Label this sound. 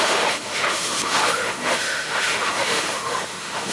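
rustling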